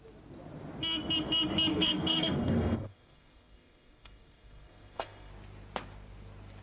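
A car passes, honking its horn in a quick run of toots. The sound cuts off abruptly about three seconds in, leaving quiet room tone with a few faint clicks.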